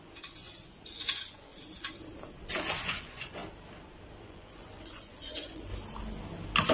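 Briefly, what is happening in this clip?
Short, irregular clinks and scrapes of stainless steel pots being handled and set on a gas stove's grate, about seven light knocks spread through the stretch.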